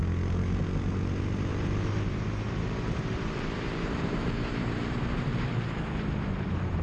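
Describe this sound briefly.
Onboard sound of a formula racing car's engine at full speed around a circuit.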